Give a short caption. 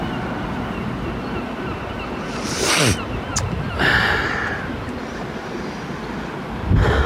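Gulls calling.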